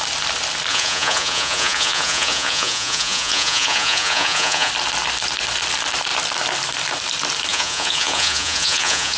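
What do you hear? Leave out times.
Batter-coated mushroom pieces deep-frying in hot oil: a steady sizzle with many small crackling pops.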